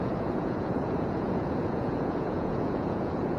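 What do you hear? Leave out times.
Steady rushing of river water, an even noise with no break or change.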